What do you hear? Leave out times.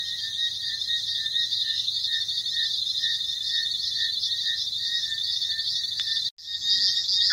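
Evening insect chorus: a dense high trill pulsing rapidly without a break.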